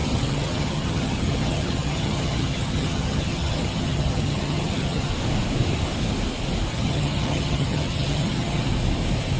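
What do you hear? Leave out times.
Steady rushing roar of Basaseachi Falls and its whitewater tumbling over boulders, mixed with wind buffeting the phone's microphone.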